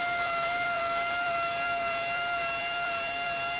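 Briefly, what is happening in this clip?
Random orbital sander running with a steady high whine while sanding the first coat of body filler on a pickup's wheel arch, its pitch dipping slightly now and then.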